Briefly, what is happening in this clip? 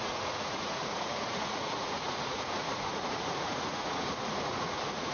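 Artificial rock waterfall: water cascading down a stepped pile of boulders into a pool, a steady, even rush of falling water.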